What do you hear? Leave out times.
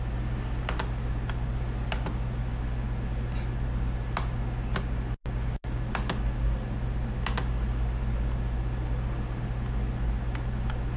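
Steady low hum with scattered sharp clicks of a computer mouse and keyboard.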